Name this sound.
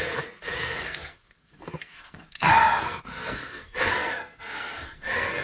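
breathing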